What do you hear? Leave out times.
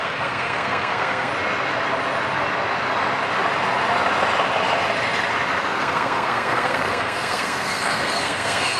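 Double-stack intermodal freight train passing: a steady noise of steel wheels running on the rails.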